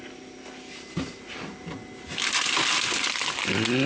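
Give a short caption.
Rummaging in a refrigerator: light knocks and clicks of items being moved on the glass shelves and in the drawer.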